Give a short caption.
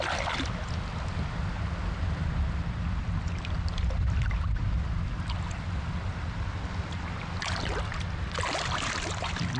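Hands digging and scooping in shallow seawater over a sandy bottom at a mantis shrimp burrow: water sloshing and trickling.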